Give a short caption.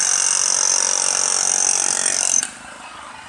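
Electric demolition hammer chiselling up old asphalt, hammering continuously.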